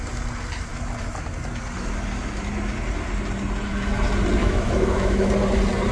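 Märklin Z-scale BR 212 model diesel locomotive running on the layout track: a small electric motor humming with a faint steady tone and the wheels rolling on the rails, getting louder in the second half.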